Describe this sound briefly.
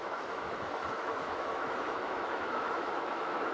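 Kintetsu 21000 series Urban Liner electric train passing at speed, a steady rumble of wheels on rail that swells slightly as it comes through.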